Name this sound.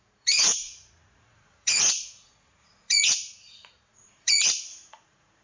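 lovebird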